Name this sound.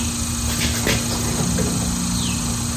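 insects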